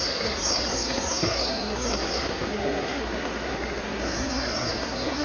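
Bananaquit singing: a quick run of high, thin notes, each dropping in pitch, lasting about three seconds, then a shorter run near the end, over steady low background noise.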